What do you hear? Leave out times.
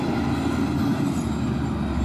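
Diesel engines of a bulldozer and dump truck at work, running steadily.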